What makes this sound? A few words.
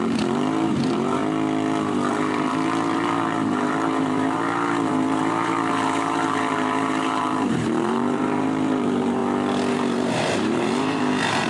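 ATV engine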